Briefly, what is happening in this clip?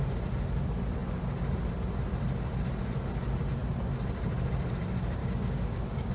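Graphite pencil scratching faintly on drawing paper in steady shading strokes.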